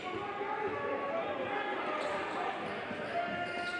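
Live game sound in a gym: a basketball being dribbled on the hardwood, short sneaker squeaks, and voices of players and spectators, all echoing in the hall.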